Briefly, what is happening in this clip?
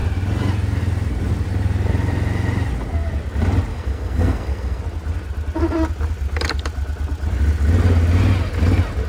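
A Can-Am Outlander XT 1000R ATV's 1000 cc twin-cylinder engine pulling the machine under throttle in standard throttle-control mode.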